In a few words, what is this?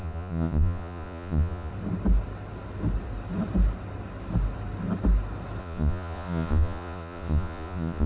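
windshield wiper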